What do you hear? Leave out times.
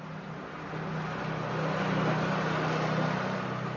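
A vehicle passing by.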